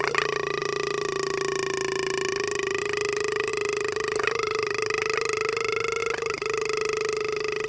København, Denmark - Crazy water tap
A water tap is speaking to us, talking with incredible words everytime we want to drink. We play with it during five minutes. Some passers are laughing with the sound.